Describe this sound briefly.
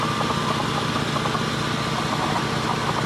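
Steady mechanical drone like a running engine or motor.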